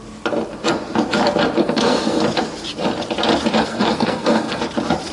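Brass gas service valve being screwed on by hand at the boiler's gas connection: a quick, irregular run of small metallic clicks and rattles, the sharpest about one and a half seconds in, dying away shortly before the end.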